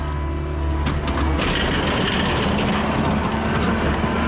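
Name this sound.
backup alarm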